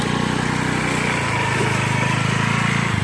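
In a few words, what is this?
scooter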